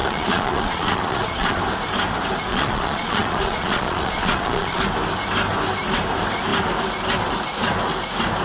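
Heidelberg GTO 46 sheet-fed offset press running and printing. It makes a steady mechanical clatter from its rollers, grippers and sheet feed, with an even beat of about two strokes a second.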